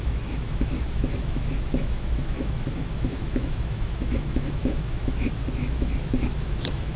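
Oil pastel rubbed on paper in short, light strokes, faint and irregular, about three a second, with one sharper tick near the end.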